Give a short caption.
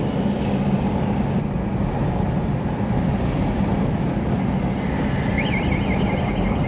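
Steady engine hum and road noise of a vehicle driving, heard from on board.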